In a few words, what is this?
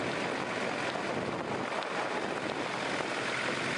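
tractor engine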